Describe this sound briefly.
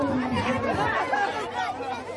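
Crowd of many voices talking and calling out over each other, with raised shouts cutting through the chatter.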